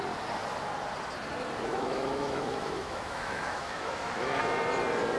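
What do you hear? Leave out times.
A dense Cape fur seal colony calling: many overlapping, wavering calls from numerous seals blend into a continuous din.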